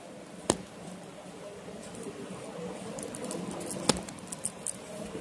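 Clicks and handling noise from a Rolex-branded automatic wristwatch as its crown is pulled out to the date-setting position and worked by hand: one sharp click about three-quarters of half a second in, a louder one about three and a half seconds in, and a few small ticks just after.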